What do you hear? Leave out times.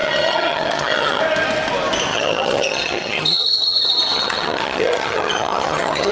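Basketball game in a gym: the ball dribbling on the hardwood under crowd shouting.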